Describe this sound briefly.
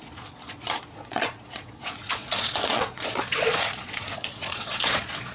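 Plastic postal mailer bag being punctured with a pen and torn open.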